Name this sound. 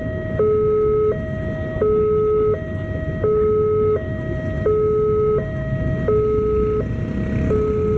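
level crossing alarm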